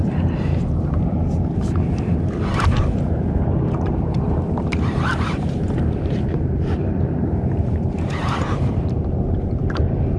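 Water sloshing and slapping against a plastic kayak hull, in short splashes every few seconds, over a steady rumble of wind on the microphone.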